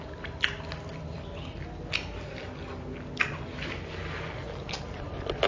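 Close-miked chewing of chicken feet with red chili, with about five sharp mouth clicks spaced a second or so apart over a steady low hum.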